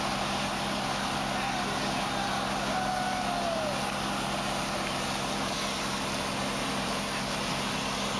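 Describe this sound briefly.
Fire engines' diesel engines running steadily at pumping speed, with the hiss of hose streams spraying water.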